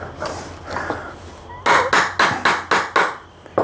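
A run of six quick knocks, about four a second, then one more: a broom-stick handle being bashed into the hole in a wooden veneer-hammer head until it pokes through the other side.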